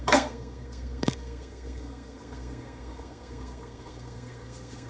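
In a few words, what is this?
ladle and pot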